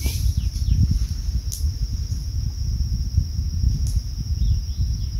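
Insects buzzing steadily at a high pitch, with a few short falling bird chirps near the start and again near the end, over a low rumbling noise.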